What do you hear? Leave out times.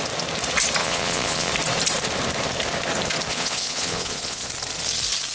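Eggs frying and sizzling in a pan, with a spatula stirring and clinking against the pan.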